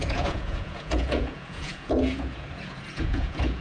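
Clicks and knocks of a glue-pull mini lifter being handled and seated over a glue tab on a car's roof panel during paintless dent removal, with one brief louder low sound about two seconds in.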